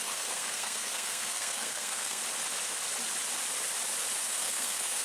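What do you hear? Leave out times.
Small spring-fed waterfall, water falling in several thin streams over a low rock ledge and splashing into a shallow pool: a steady, even rush of water.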